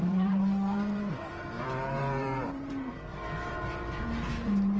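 Cows mooing: three long, deep calls one after another, two of them overlapping with a second animal.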